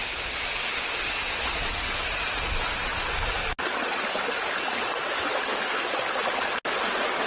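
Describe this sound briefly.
Shallow rocky stream rushing and gurgling over stones, a steady even wash of water sound.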